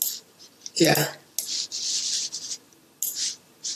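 Several quiet, sharp clicks from handling a computer while a line of code is being selected in a text editor, spread over a few seconds, with a faint soft hiss about two seconds in.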